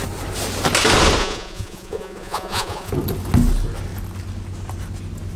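Gear being handled on a table: a loud rustle or zip about a second in, a sharp knock about halfway through, and small clicks and rustles as a zippered case is opened and handled, over a steady low hum.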